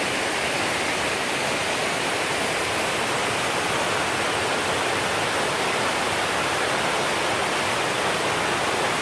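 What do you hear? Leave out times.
A waterfall and the fast-flowing stream below it rushing over rocks: a steady, unbroken roar of white water.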